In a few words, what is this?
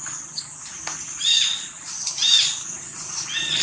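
animal calls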